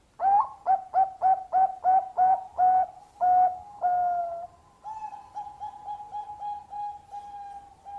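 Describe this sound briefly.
Zebra dove (perkutut) cooing.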